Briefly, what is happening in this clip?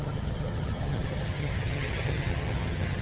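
DAF articulated lorry driving through deep floodwater close by: diesel engine running under a loud rush of spray and wash from its wheels.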